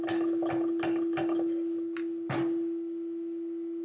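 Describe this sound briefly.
Metal clicks and knocks from a hand-lever arbor press as a brushless motor's shaft is pressed down a tap further and the motor is taken out.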